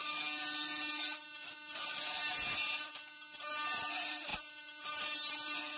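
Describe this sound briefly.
Oscillating multi-tool at its highest speed setting, with a resharpened Diablo carbide blade, cutting through hard drywall screws in a wooden board: a loud steady high buzz with gritty cutting noise over it. It breaks off briefly several times as the blade is worked.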